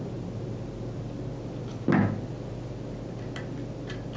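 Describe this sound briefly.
Knocks and light clicks of an air-powered sealant caulking gun being handled and set against a wooden tabletop.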